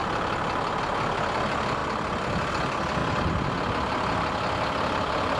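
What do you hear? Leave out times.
International 7400 plow truck's diesel engine running steadily.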